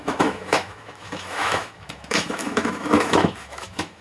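Box cutter slicing through packing tape on a cardboard box, heard as irregular scrapes and sharp crackling snaps of tape and cardboard.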